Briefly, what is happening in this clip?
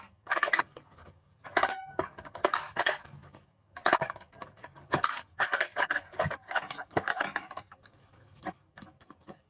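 Clicks, taps and clatters of small plastic toy pieces on a miniature toy vending machine: toy coins dropped in, buttons pressed, and small toy cans rattling out into a plastic basket.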